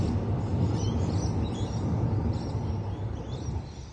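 A-City 4000 class electric multiple unit passing over a girder railway bridge: a steady low rumble that fades over the last second as the train clears. Birds chirp over it.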